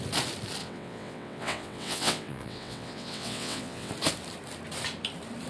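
Clear plastic bags around packed shirts crinkling in a few irregular, sharp crackles, the loudest about two seconds in, over steady background noise.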